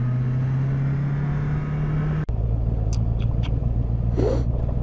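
Car engine and road noise from inside the moving car, the engine note rising slowly as it accelerates. About halfway through the sound breaks off for an instant and comes back as a lower, steady drone, with a few light clicks.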